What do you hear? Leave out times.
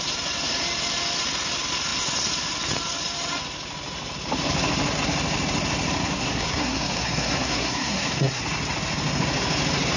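Homemade engine-driven bandsaw sawmill running steadily, its engine and band drive humming with many steady tones.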